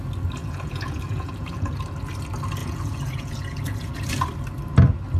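Water running and splashing in a bathtub as a glazed rabbit water bowl is washed out with a sponge, with light clicks and knocks of the bowl and a louder knock near the end.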